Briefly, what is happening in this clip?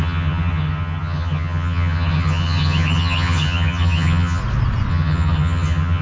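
Birds singing and chirping in short, repeated phrases over a steady low rumble.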